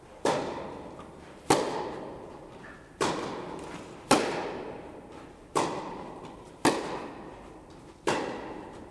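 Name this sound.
tennis ball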